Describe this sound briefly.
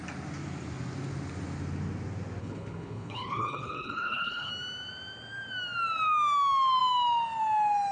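Emergency vehicle siren wailing on a red fire-department pickup truck responding with lights and siren.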